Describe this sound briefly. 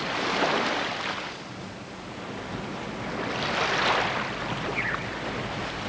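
Sea surf washing on a beach: a hiss that swells and fades in two slow waves.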